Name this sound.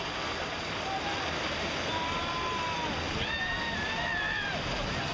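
roller coaster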